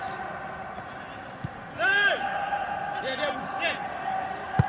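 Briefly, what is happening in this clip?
A football being kicked on the pitch of an empty stadium.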